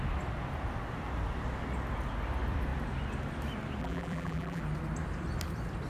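Steady outdoor background noise with a low rumble, and a faint low hum coming in about four seconds in.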